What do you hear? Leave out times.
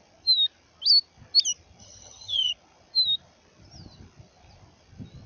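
Caboclinho seedeater singing: short, clear, downward-slurred whistled notes in loose phrases.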